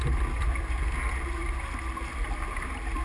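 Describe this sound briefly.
Wind on the microphone and water running along the hull of a Tripp 37 sailboat under way, a steady rushing with a low rumble. A few dull thumps come through it.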